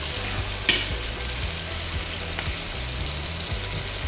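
Soy-and-vinegar sauce with garlic and onion sizzling steadily in a frying pan while it is stirred with a metal spoon, with one sharp clink of the spoon on the pan about a second in.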